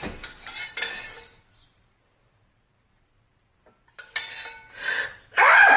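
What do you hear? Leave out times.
Metal spoon scraping and clinking against an enamel saucepan as reduced red-wine syrup is spooned out over poached pears.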